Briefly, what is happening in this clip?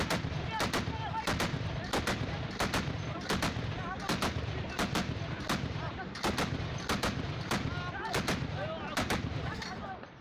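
Tripod-mounted, belt-fed heavy machine gun firing long, sustained automatic fire.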